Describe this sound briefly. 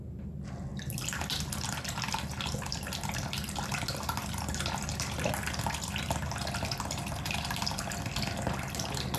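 Homemade mini water pump, a small DC motor in a bottle-cap housing, running submerged in a bowl.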